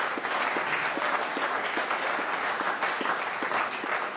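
Audience applauding: dense clapping from many hands, steady throughout.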